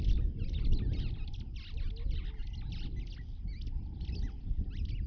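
Many small birds chirping and twittering in a dense run of short, high calls, over a low rumble of wind on the microphone.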